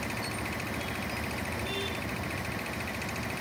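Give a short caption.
Elgi 7.5 hp twin-cylinder reciprocating air compressor running smoothly under load, its electric motor driving the pump with a steady rapid beat of piston strokes. It is pumping the tank back up after cutting in at about 110 psi, on its way to the roughly 140 psi cut-out.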